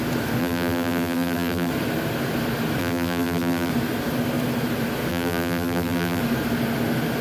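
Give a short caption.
Ring spinning frames running in a spinning mill: a steady, loud mechanical drone with a constant low hum and a fainter higher whine.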